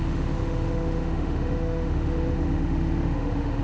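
Heavy-equipment diesel engine running steadily at idle, a constant low drone.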